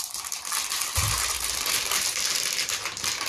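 A plastic bag packed with small bags of square resin diamond-painting drills being handled, the plastic crinkling and the drills rattling inside. There is a dull thump about a second in as the bag is laid down on the canvas.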